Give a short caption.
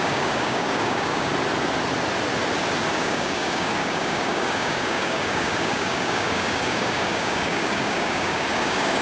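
Surf breaking on the shore.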